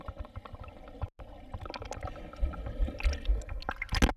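Swimming-pool water sloshing and gurgling close to the microphone as a child swims. The sound cuts out for an instant about a second in, and a loud splash comes near the end.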